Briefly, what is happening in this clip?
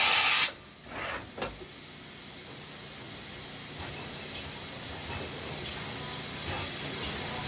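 Kitamura Mycenter HX300iF horizontal machining center running with a steady hiss of coolant spray.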